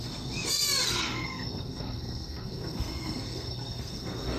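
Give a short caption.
Kitten mewing.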